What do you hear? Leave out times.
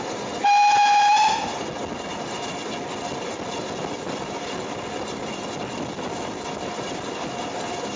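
Steam locomotive whistle sounding two loud blasts.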